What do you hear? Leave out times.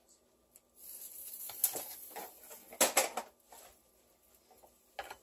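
A metal basting spoon scraping and clinking against a disposable aluminium foil roasting pan while the pan juices are spooned over a roast turkey: a handful of irregular clatters.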